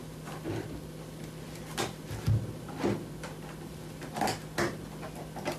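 Vegetables and plastic food containers being handled and set down on a kitchen counter: scattered light knocks and rustles, about eight in all, with the sharpest near the middle and toward the end. A faint steady hum runs underneath.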